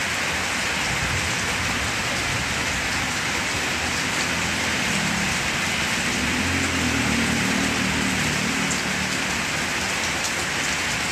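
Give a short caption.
Steady rain falling on banana plants, pattering on their broad leaves.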